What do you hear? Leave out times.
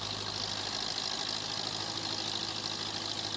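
Belarus 510 tractor's diesel engine running steadily under load while driving a threshing machine, mixed with the machine's steady high-pitched whir.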